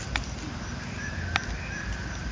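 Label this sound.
motorbike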